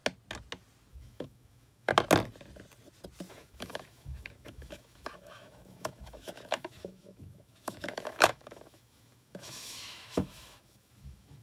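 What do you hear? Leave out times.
Handling noises from unpacking a Google Home smart speaker: scattered clicks, knocks and rubbing from its plastic body, power cable and cardboard box.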